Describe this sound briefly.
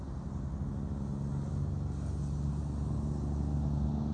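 A motor vehicle's engine running steadily close by.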